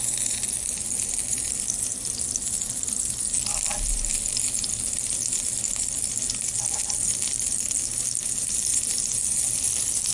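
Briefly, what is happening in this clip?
Sliced green chillies frying in a non-stick pan, a steady crackling sizzle. A wooden spatula scrapes and knocks against the pan now and then as they are stirred.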